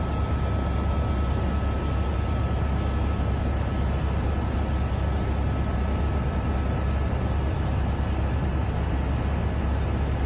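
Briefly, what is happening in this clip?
Helicopter in flight heard from inside the cabin: a loud, steady low drone of engine and rotor, with a faint steady high whine above it.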